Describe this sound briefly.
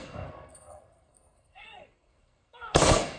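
Three-volley rifle salute fired by a ceremonial rifle squad.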